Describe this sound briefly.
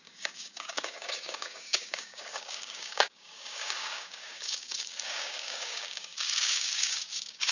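Hands knocking and handling a cardboard box, with a few sharp taps.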